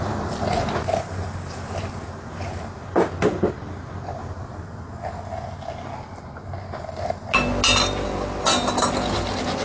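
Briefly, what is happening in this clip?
A lemon half twisted on a plastic hand juicer makes a faint rubbing.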